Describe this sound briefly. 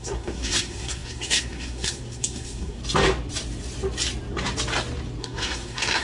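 Scattered clicks, taps and rustles of onions and a plastic mesh produce bag being handled and cut open on a cutting board.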